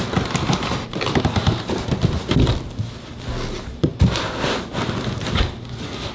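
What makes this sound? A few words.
cat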